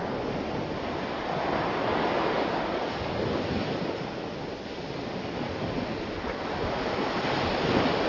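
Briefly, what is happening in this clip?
Ocean waves surging and breaking, a continuous rush that swells and eases in loudness.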